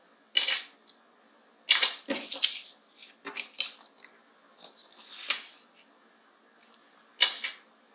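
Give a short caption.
Pencil, ruler and paper being handled on a drawing desk.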